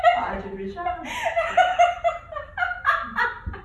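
A person laughing in short, high-pitched, cackling bursts with no words. A sharp click comes right at the end.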